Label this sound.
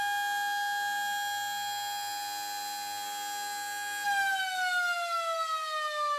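siren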